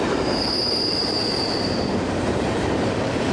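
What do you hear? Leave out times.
Double-stack container well cars rolling past close by, a steady rumble and clatter of steel wheels on rail.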